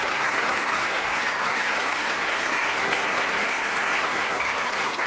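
Audience applauding, steady and dense, dying away near the end.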